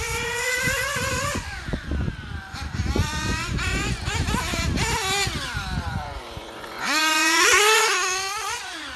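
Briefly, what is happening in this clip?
Mugen MGT7 1/8-scale GT radio-controlled car's R&B 7T nitro engine revving as the car laps the track.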